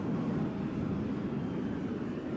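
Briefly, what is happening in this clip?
F/A-18 jet's engines running at high power on the catapult before launch: a loud, steady jet noise.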